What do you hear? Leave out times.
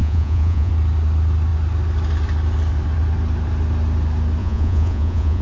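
Side-by-side utility vehicle's engine running while driving along a dirt track, a loud, steady low drone with rattling ride noise over it.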